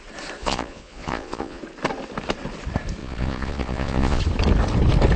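Mountain bike riding downhill over rough ground, with scattered clicks and rattles from the bike. Wind noise on the microphone builds up from about three seconds in as the speed rises.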